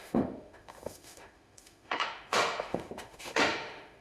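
Scissors snipping through a large thin-walled plastic water bottle: a series of sharp, crackling cuts at an uneven pace, one near the start, a quick pair about two seconds in, then two more toward the end.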